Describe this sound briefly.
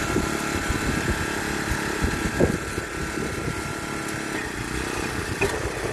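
Small motor-driven sugarcane-processing machine running steadily, with irregular knocks and rattles as cane stalks are pushed down through it.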